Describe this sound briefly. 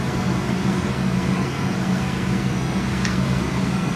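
Steady hum of a kitchen ventilation fan running.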